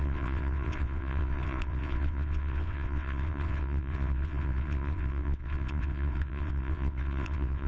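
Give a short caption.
Steady, loud wind rush and road rumble from a bicycle riding along, picked up by a GoPro Hero 2 mounted on the seat post. The low rumble is heaviest and is unbroken throughout.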